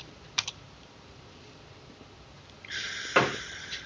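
Computer keyboard keystrokes: a couple of light key clicks near the start, then a louder keystroke about three and a half seconds in, inside a brief hiss.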